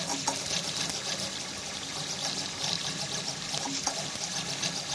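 3D printer running as it prints a gear: its motors whir as the print head moves, over a steady hiss, with a few faint clicks.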